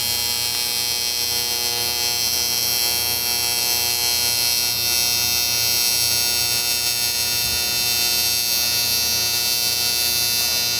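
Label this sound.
motor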